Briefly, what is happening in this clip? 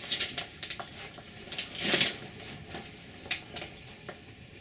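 Scattered sharp clicks and taps.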